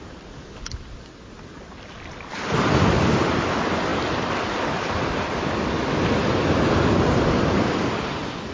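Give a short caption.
Small waves breaking on a sand beach close by and washing up and back, rising and falling in long surges with quieter lulls between them.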